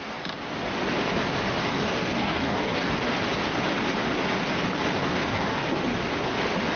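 Steady rush of water along a sailing catamaran's hulls, with wind, under sail alone with its engines shut off. A single sharp click comes about half a second in.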